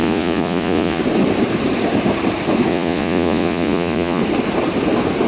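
Waterfall on a mountain stream rushing steadily, a continuous even water noise.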